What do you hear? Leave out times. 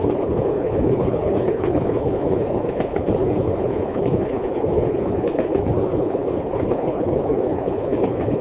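Passenger train running at speed, heard from an open carriage window: a steady, loud rumble of wheels and running gear with wind buffeting the microphone, and faint clicks from the rail joints.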